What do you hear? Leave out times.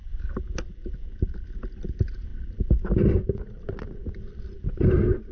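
Water sloshing and splashing close to the microphone while fishing in the water.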